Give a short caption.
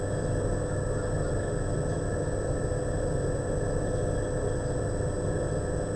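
Steady low background hum and hiss of room tone, with no distinct sound events.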